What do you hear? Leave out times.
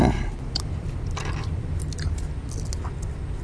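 People chewing and eating chicken biryani.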